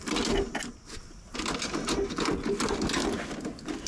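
Irregular clicking and rattling of small parts and wiring being handled at an air handler, over the low steady hum of the running blower.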